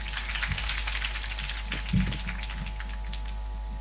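Audience applause: a patter of many hand claps that fades out by about three seconds. One louder thump sounds about two seconds in.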